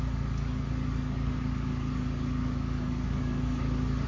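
The small motorcycle engine of a motor tricycle running at a steady pace, heard from the sidecar with road noise.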